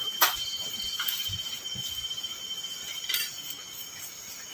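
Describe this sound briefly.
Night insects trilling in a steady high tone, with a few sharp clicks and knocks.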